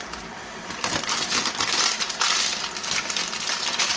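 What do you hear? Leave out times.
Light clicking and rattling of small items being handled at a table.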